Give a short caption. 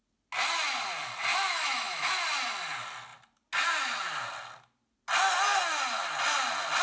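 The RC boat's MIG 500 Turbo Race electric motor spinning its propeller shaft with the boat on a stand out of water. Its whine rises and falls again and again as the throttle is pulsed, in about five spells separated by short silences.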